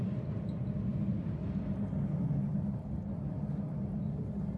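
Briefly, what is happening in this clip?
Older MBTA Red Line subway car running through a tunnel: a loud, steady low rumble of wheels on rail and running gear.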